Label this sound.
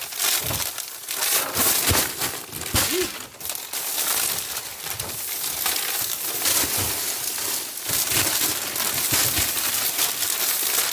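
plastic wrap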